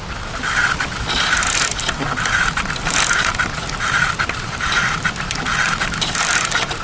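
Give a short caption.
Bicycle riding noise: tyres rolling on asphalt and the bike's chain and drivetrain rattling.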